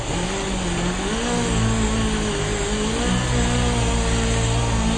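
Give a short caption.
Electric drill spinning a foam pad on a plastic headlight lens, working in plastic cleaner.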